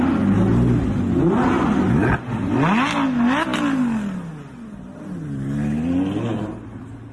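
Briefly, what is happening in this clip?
Audi R8 Spyder's 5.2-litre V10 revved hard several times in quick blips.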